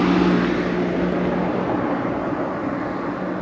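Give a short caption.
Footsteps on an asphalt street.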